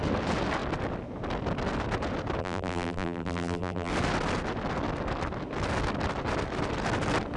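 Heavy wind buffeting the microphone of a camera held out into the slipstream of a moving train: a rough rushing noise that swells louder for about a second near the end.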